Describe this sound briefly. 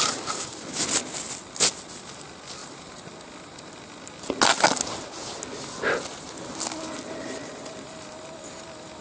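A hand rubbing and handling a chunk of quartz over dry leaves and rock fragments: quiet, scratchy rustling and scraping in short, irregular bursts.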